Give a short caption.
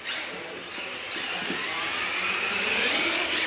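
Losi LMT radio-controlled monster trucks racing: their brushless electric motors whine, the pitch rising and falling with the throttle.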